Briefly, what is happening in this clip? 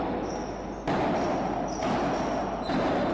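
Padel ball struck back and forth with rackets in a rally.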